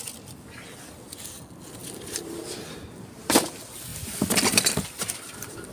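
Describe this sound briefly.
Rummaging by hand through discarded toys, boxes and packaging in a large plastic bin: scattered knocks, rustles and crinkles of items being shifted.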